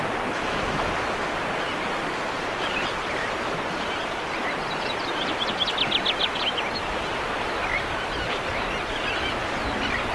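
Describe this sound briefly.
Steady wash of wind and choppy estuary water.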